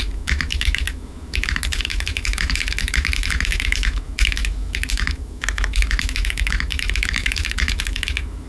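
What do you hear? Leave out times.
Fast, continuous typing on a custom Fjell mechanical keyboard with Holy Panda tactile switches lubed with 3203, a full brass plate, shelf-liner foam and GMK Space Cadet keycaps. The keystrokes come in quick runs with short pauses between them.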